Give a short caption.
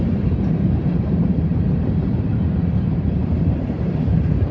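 Freight train of open hopper cars rolling past, a steady noise of steel wheels on rail that grows gradually louder.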